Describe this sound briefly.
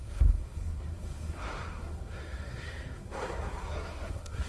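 Slow, audible breaths over a steady low hum.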